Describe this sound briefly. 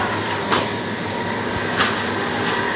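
Steady mechanical hum and hiss of a supermarket's open refrigerated display cases and air handling, with a few faint steady tones.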